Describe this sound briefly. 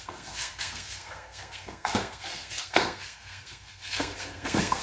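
Boxing sparring on a concrete floor: irregular slaps and thuds of gloves landing, with sneakers shuffling between them.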